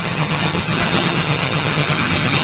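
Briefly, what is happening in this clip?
An engine running steadily, a fast, even throb under a hiss.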